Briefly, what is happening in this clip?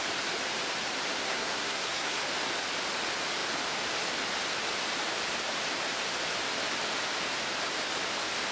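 Small waterfall dropping over rocks into a pool: a steady, even rush of falling water.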